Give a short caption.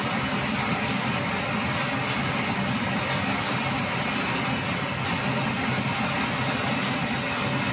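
Steady, continuous running noise of workshop machinery, a machine tool or motor humming without a break.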